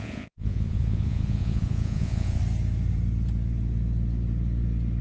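A brief dropout about half a second in, then a steady low engine and road drone heard inside the cabin of a moving car.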